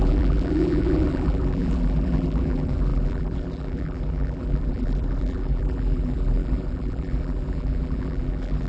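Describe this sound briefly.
Inside a 2008 MAN 16.240 Designline bus under way: steady low rumble of the diesel engine and road, with a whine that rises in pitch, holds.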